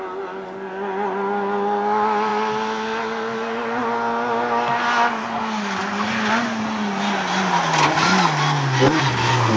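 Rally car engine at high revs on a special stage, held at a steady pitch and growing louder as the car approaches. Near the end the note falls in several steps as the car brakes and changes down for a hairpin, with sharp crackles.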